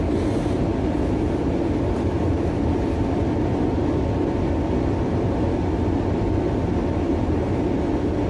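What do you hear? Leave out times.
Inside a Bombardier Flexity Outlook streetcar riding along the track.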